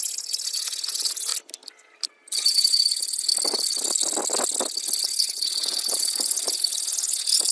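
Hand file rasping over the rusted steel tang of a sword clamped in a vise, in a run of quick back-and-forth strokes that starts about halfway through. A steady high hiss runs underneath, broken briefly about one and a half seconds in.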